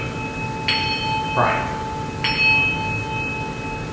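Small brass hand bell struck twice, about a second and a half apart, each strike ringing on with a clear, steady tone. Each ding marks a person named for healing prayer.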